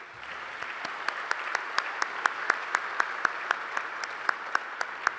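Audience applauding, building up over the first second. One nearby pair of hands claps sharply at an even pace of about four claps a second above the rest.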